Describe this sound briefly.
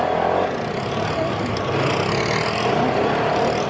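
Open off-road buggy's engine running while driving along a dirt track, mixed with steady wind noise across the microphone.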